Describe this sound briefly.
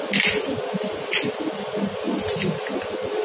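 Fresh broccoli florets snapped off the head by hand: irregular crisp snaps.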